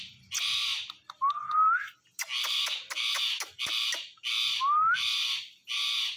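Indian ringneck parakeet giving a rapid run of short, harsh calls, about two a second, with two brief rising whistles mixed in. The calls stop about six seconds in.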